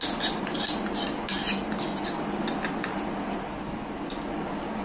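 A metal spoon clinking lightly against a bowl several times in the first three seconds, with one more tap a little after four seconds.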